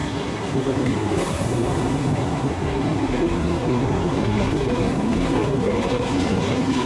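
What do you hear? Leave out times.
London Underground train pulling out of the platform and accelerating: a rising whine over the rumble and clatter of wheels on rail.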